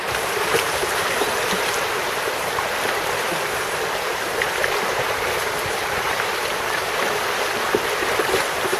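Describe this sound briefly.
Shallow river rushing over stones in riffles.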